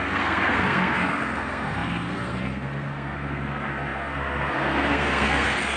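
Road traffic passing close by: vehicles swishing past, loudest about half a second in and again near the end, with a large bus's engine rumbling low as it goes by in the last seconds.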